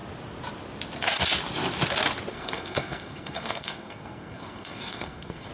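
Handling clicks and rustling while painting a small elephant figurine: a cluster of sharp clicks and rustles about a second in, then scattered lighter taps.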